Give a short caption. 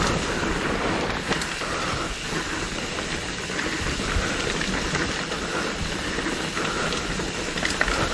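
Mountain bike riding down a steep dirt downhill trail: a continuous rush of tyre and wind noise with rattling clicks and knocks from the bike over bumps.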